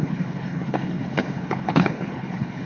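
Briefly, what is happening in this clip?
Aerial firework shells bursting in a string of sharp bangs.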